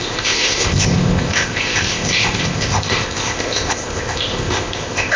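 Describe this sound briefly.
Spatula scraping and pressing cooked potato through a fine wire-mesh sieve, a run of many small clicks and scrapes.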